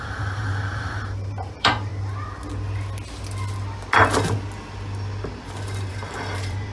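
Gas stove burner flame hissing for about a second and a half, then going quiet. After that come two sharp clatters, the second much louder, as charred eggplants are knocked against the metal pan support and set down, over a steady low hum.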